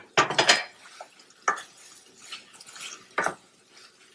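Wooden spoon knocking and scraping against a stainless steel sauté pan while sliced vegetables are stirred: a quick run of knocks in the first second, then single knocks about a second and a half apart, with soft scraping in between.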